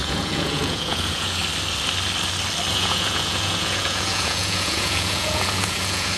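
Pieces of tilapia deep-frying in hot oil in a wok, a steady sizzle over a low steady hum.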